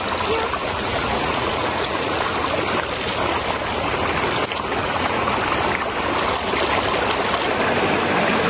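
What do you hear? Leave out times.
Shallow river water rushing over a line of rocks, a loud, steady rush.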